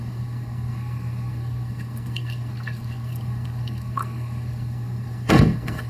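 Milk poured from a plastic jug into a wine glass, faint small splashes and drips, then a sharp knock about five seconds in as the jug is set down on the wooden table. A steady low hum runs underneath.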